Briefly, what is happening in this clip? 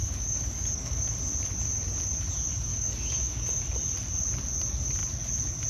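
Steady, high-pitched trilling chorus of insects, unbroken throughout, with a low rumble underneath.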